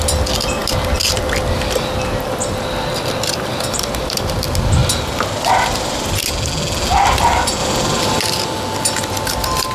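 Fillet knife cutting along a flathead catfish's ribs and backbone, making irregular sharp clicks and ticks. A faint steady hum runs underneath.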